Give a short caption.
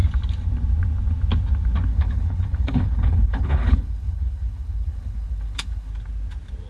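1991 Isuzu Trooper driving slowly over a rough dirt two-track: a steady low rumble of engine and tyres.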